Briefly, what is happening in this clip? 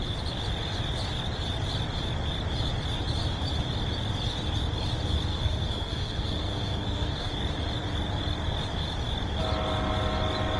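Steady chorus of crickets trilling over a low rumble.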